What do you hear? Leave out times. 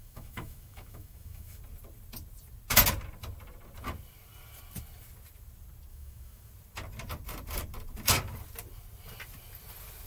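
Scattered knocks, clicks and handling sounds of electrical wire being taped to a fish tape and worked into a conduit, over a steady low hum.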